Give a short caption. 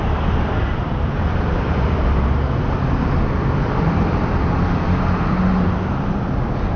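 Downtown street traffic with heavy vehicles such as buses and trucks.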